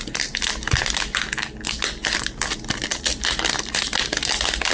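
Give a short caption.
Foil wrapper of a Pokémon trading card booster pack crinkling and tearing as it is ripped open by hand and the cards are pulled out, a dense, irregular crackle.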